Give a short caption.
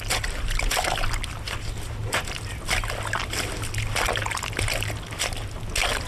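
Hands and a hammer scooping mud and water out of a hole in a muddy creek bank: irregular sloshing and splashing in shallow water.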